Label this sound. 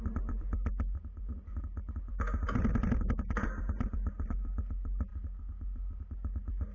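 puzzle cube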